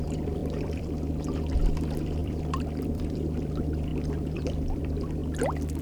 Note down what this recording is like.
GRENOUILLE BATEAU DE PÊCHEUR AU LOINTAIN ET LAC, SD MixPre6II, couple MS 4041/MKH30 dans Cinela PIA2